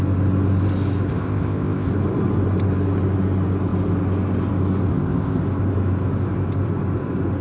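Car running at a steady cruise, heard from inside the cabin: a constant low engine drone over an even rush of tyre and road noise.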